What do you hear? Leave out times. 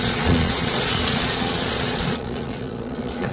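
Spiced tomato-onion gravy with ivy gourd sizzling and bubbling in a kadai as it cooks down, stirred with a spatula.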